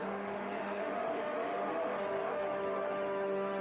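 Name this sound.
stick blender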